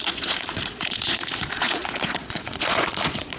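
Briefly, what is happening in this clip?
Cellophane wrapper of a trading-card pack crinkling as it is worked and torn open by hand, in a stream of sharp crackles.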